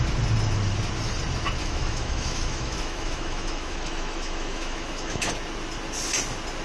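City bus engine heard from inside the cabin, its low drone dying away over the first few seconds as the bus draws to a stop in traffic, then a steady idling cabin hum. A faint click comes about five and a half seconds in, and a sharper click about a second later.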